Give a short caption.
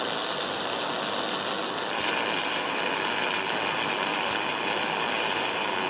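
Gas-shielded spray-arc welding with a 307-type metal-cored wire on a dedicated synergic curve. After a low hum.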